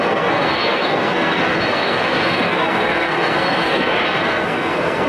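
An airliner's turbine running while it stands parked: a steady rushing roar with a thin, constant high whine.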